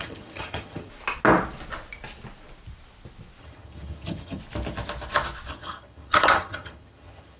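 Handling sounds at a kitchen counter. A sharp knock about a second in as something is set down on the worktop, then light scraping and tapping at a chopping board while a lemon is cut and squeezed. Another clatter comes about six seconds in.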